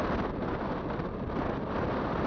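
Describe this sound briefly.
Wind buffeting the microphone of a camera on a moving motorcycle, over the motorcycle's engine running at road speed.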